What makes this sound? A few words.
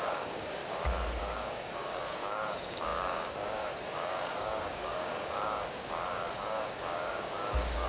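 frogs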